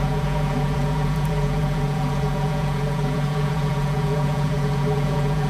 Vilnius, Lithuania, pipe by the river
small microphones in the pipe by the river. additional channel: electromagnetic antenna Priezor